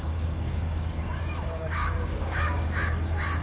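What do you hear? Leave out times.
Field ambience of insects trilling steadily at a high pitch.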